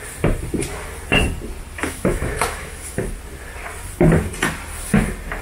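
Footsteps climbing wooden stairs and crossing a wooden floor: uneven thuds, roughly one or two a second.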